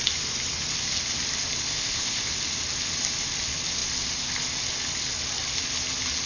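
Steady outdoor background noise: an even hiss with a low rumble underneath, holding at one level, with no calls or distinct events.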